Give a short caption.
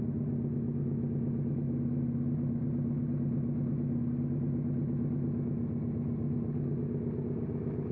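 Freshly rebuilt Suzuki SV650's 90-degree V-twin engine running steadily on its first start-up after the rebuild.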